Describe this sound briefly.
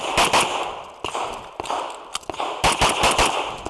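Rapid pistol fire from a 1911-style pistol on an IPSC stage: quick strings of shots, mostly pairs and short bursts, separated by brief pauses, each shot trailing off in echo.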